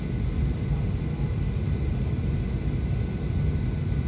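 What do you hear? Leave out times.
Steady cabin noise of a Boeing 737-800 on final approach, heard inside the cabin: a low rumble of airflow and the CFM56-7B engines, with faint steady whine tones above it.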